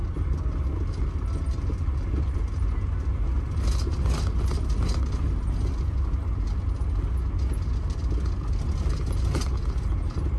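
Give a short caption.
Camper van driving, heard from inside the cab: a steady engine and road rumble, with loose things rattling and ticking throughout.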